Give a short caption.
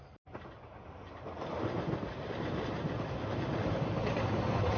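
JR Shikoku 2700 series diesel limited-express train approaching and passing close by: its diesel engines and wheels on the rails grow steadily louder.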